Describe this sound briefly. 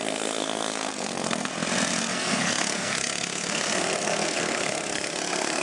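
Racing riding lawn mowers' small engines running hard, their pitch rising and falling again and again as they rev up and ease off around the dirt track.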